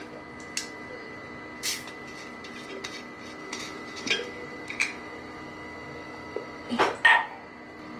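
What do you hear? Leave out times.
Scattered clinks, taps and knocks as a 1-litre aluminium beer bottle is handled and its screw cap twisted open, with a clear drinking cup set down on a tiled ledge.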